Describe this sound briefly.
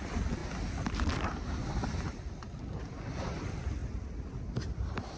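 Sea rushing and splashing along the hull of a Contessa 26 sailboat driving through big waves, with spray hitting the deck in short sharp splashes, under a steady rumble of wind on the microphone.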